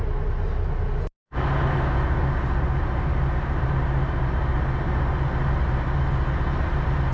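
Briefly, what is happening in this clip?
Diesel railcar engine idling steadily with a low, even hum while the train stands still.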